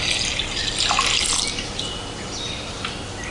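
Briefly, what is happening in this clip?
Water poured from a plastic measuring jug into flour in a stainless steel bowl.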